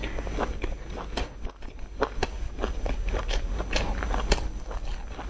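Close-miked chewing of a mouthful of stuffed flatbread with sausage and vegetables: a loud, irregular run of quick clicks and mouth noises.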